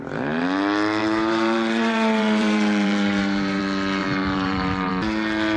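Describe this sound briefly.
DLE 120 twin-cylinder two-stroke gas engine of a large radio-controlled Yak 55M aerobatic plane flying overhead, its pitch sweeping up and down through the manoeuvres.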